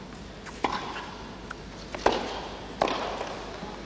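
Tennis ball being hit back and forth in a rally: three sharp knocks of racket and ball, the last two close together, over the steady hum of a crowd in an indoor arena.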